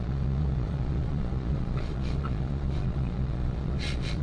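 Pickup truck engine idling with a steady low rumble, and two short higher-pitched sounds near the end.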